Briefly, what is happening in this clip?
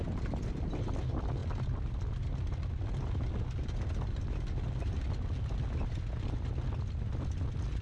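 Strong wind buffeting a microphone mounted on a harness-racing sulky moving at speed: a loud, steady low rumble, with rapid knocks from the horse's hooves and the cart on the dirt track underneath.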